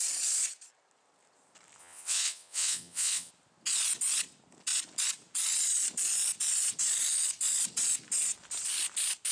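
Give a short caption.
Air-powered schutz-type spray gun spraying U-POL Raptor bedliner, a hiss of compressed air and coating switched on and off by the trigger in quick short bursts.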